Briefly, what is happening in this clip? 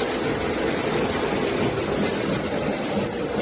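Pocket spring mattress production machinery running.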